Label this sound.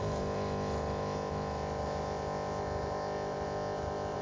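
air compressor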